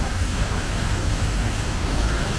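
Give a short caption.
Street traffic with a city bus passing close by.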